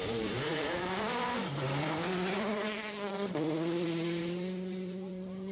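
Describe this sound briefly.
Rally car engine revving hard.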